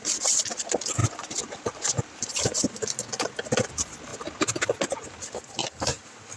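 A courier parcel's wrapping being pulled open by hand: rustling and crinkling with irregular clicks, scrapes and taps throughout.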